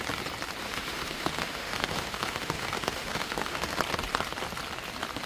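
Steady rain falling, an even hiss broken by many separate drop impacts.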